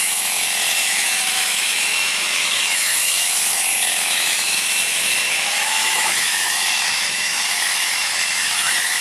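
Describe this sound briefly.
Electric sheep-shearing handpiece running steadily with a thin high whine, its comb and cutter clipping through a sheep's fleece.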